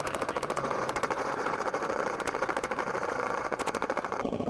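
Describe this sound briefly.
Skateboard wheels rolling over brick pavers: a rough rumble with fast clicking as the wheels cross the joints between the bricks.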